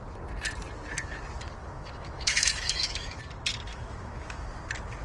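Folding bow saw being unfolded and assembled: its metal frame and blade clicking and rattling as the parts swing out and lock, with a burst of metallic jangling about two and a half seconds in.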